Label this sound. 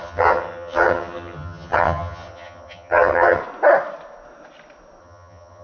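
dog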